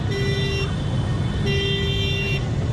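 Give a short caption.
Many motorbikes moving slowly in a dense crowd, a steady engine and traffic rumble, with horns tooting on and off.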